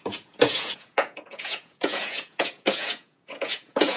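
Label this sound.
putty knife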